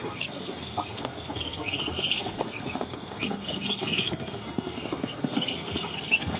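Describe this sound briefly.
A flock of ducklings peeping continuously in short high calls while they feed on a pile of rice and chopped greens.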